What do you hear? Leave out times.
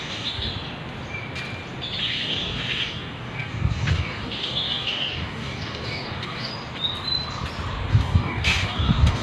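Birds chirping in short, high calls.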